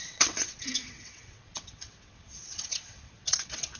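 Light clicks and taps of felt-tip markers being handled in a plastic marker tray: a couple of sharp clicks about half a second in and a quick cluster near the end.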